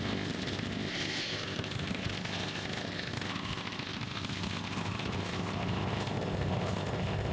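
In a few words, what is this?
motorcycle engine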